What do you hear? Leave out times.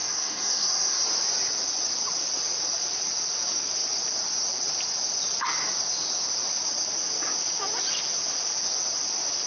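Steady high-pitched chorus of insects.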